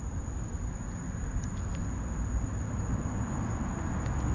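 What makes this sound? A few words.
insects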